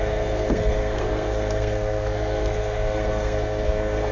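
Outboard motor of a small boat passing at a slow, steady speed, a constant droning hum over a low rumble. The owner of the voice guesses it at 15 or 20 horsepower. Faint light splashes from the kayak paddle are heard now and then.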